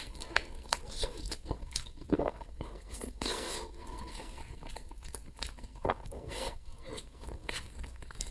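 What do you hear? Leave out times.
Close-miked eating sounds: a wooden spoon mixing and scooping curry and rice in a bowl, and chewing with many short clicks and smacks.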